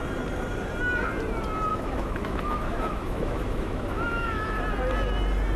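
A few high-pitched, drawn-out cries, each holding a fairly steady pitch for up to about a second and a half, over the general noise of a busy open-air square.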